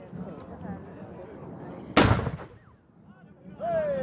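A single loud black-powder cannon shot about two seconds in, dying away over about half a second, over crowd chatter.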